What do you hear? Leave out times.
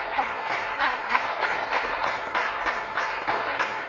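Many people clapping, a dense and steady sustained applause with no break.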